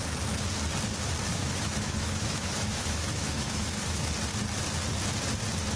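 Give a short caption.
Steady low rumble of a Toyota car driving on a rain-soaked road, heard from inside the cabin, with heavy rain on the car and the hiss of tyres on the wet surface.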